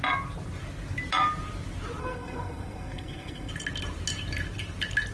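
A metal pan clinks twice against the rim of a glass dish, with a short ring. Then dissolved jelly pours from the pan into the glass dish, dripping with a string of light ticks.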